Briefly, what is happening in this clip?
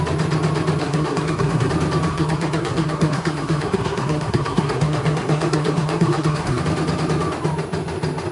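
CNY E900 computerized embroidery machine stitching a design: a fast, even run of needle strokes under a thin motor whine that steps up and down in pitch several times as the hoop moves.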